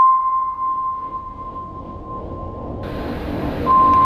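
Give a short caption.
Kitchen tap running into a stainless steel sink while dishes and cutlery are washed, with scattered clinks of crockery and metal.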